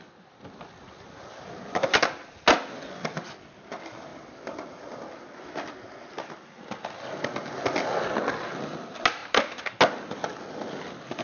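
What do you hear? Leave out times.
Skateboard wheels rolling on pavement, with sharp cracks of the board in pairs.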